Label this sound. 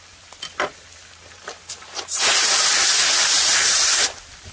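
hose nozzle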